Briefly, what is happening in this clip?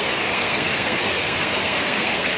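Water pouring over a low concrete weir: a steady, unbroken rush of falling and churning water.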